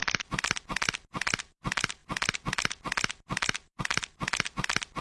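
Crackling noise in short, evenly spaced pulses, about five every two seconds.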